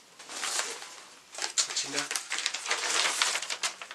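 Rummaging in a backpack: rustling and crinkling of paper and fabric as a large rolled paper calendar poster is pulled out, louder in the second half. A brief low vocal sound comes about two seconds in.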